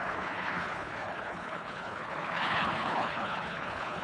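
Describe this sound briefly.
Outdoor background noise.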